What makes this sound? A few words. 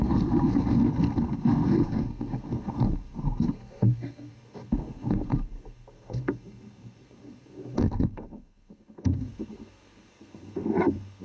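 hand tool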